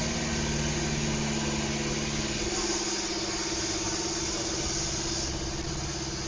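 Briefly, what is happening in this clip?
Sightseeing boat's engine running steadily under way, a low hum with an even wash of noise over it.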